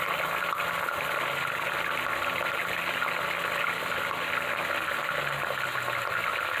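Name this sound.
frying meat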